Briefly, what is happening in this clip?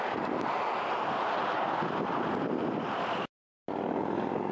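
Outdoor city street ambience with traffic going by, a steady noisy wash in several separate clips.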